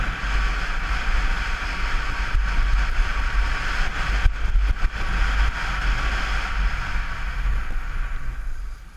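Wind buffeting a GoPro's microphone and skis hissing over packed snow on a fast downhill run. The hiss fades away near the end as the skier slows.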